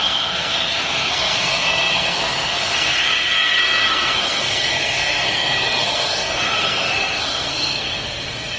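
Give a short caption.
Boeing 727-200's three Pratt & Whitney JT8D turbofans running with a steady high whine over a rushing roar as the jet taxis onto the runway.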